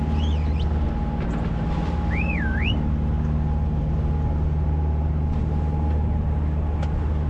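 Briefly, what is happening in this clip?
Fishing boat's engine running steadily under way, a low drone with a faint steady whine above it and the wake rushing past.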